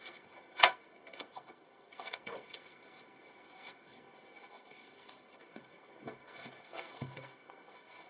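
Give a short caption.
Paper pages of a hardcover book being turned and rustling.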